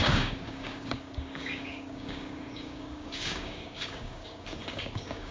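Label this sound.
chick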